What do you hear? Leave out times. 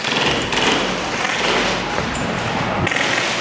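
Airsoft guns firing.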